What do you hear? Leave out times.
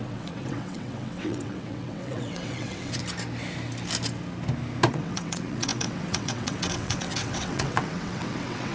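Screwdriver work on the opened Epson L120 inkjet printer's plastic and metal chassis: scattered small clicks and taps with a few sharper knocks, over a steady low hum.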